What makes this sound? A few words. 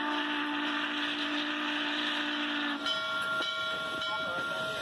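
steam whistle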